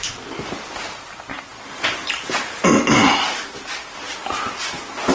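Scattered footsteps and handling rustles of a person walking through a small tiled bathroom, with the loudest cluster about three seconds in.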